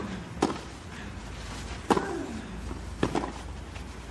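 A tennis ball struck back and forth in a rally on a clay court: sharp racket hits about every second to second and a half, with a ball bounce close before one of them. Some of the hits are followed by a player's short grunt, falling in pitch.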